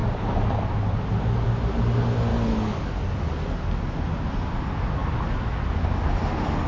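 City street traffic: motor vehicles running and passing, with a steady low engine hum.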